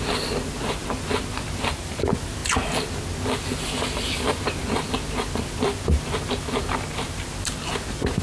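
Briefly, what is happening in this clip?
Close-miked chewing of crisp, juicy wax apple (rose apple) flesh: soft irregular crunches and wet mouth clicks.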